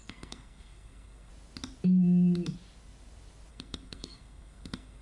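Computer mouse clicks in small quick clusters while editing on a computer, with a brief held vocal sound about two seconds in.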